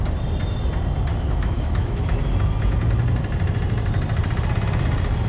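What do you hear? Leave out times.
Steady road noise of a motorbike riding in city traffic.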